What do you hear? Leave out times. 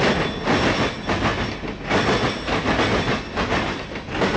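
Freight cars of a Norfolk Southern mixed freight train rolling past, loud. Steel wheels clack over and over on the rail joints above a steady rumble.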